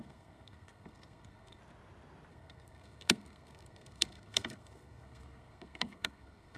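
Needle-nose pliers clicking and tapping against the mirror's metal wire terminals and plastic backing plate: about half a dozen sharp clicks, scattered from about three and a half seconds in, the first the loudest, over a faint low hum.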